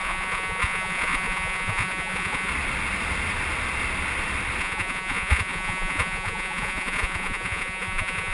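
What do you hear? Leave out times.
A steady rushing noise with a low rumble: wind on the microphone and road noise while moving.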